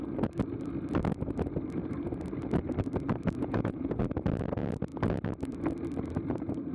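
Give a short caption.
Wind buffeting the action camera's microphone, with road noise, while riding at about 20–25 km/h.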